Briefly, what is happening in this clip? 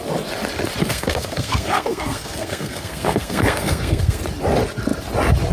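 Two yaks fighting: a series of sharp knocks as their horns clash, among heavier thuds of bodies and hooves on turf.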